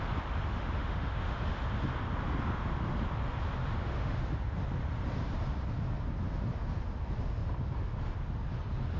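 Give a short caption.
Steady driving noise of a car on the road.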